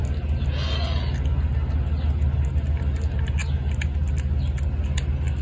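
A cat eating from a plate: small irregular wet clicks and smacks of chewing and licking, over a steady low hum.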